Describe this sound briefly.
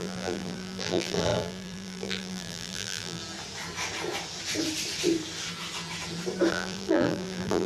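Teeth being brushed with an electric toothbrush: a low steady buzz that comes and goes, with a few sharp knocks.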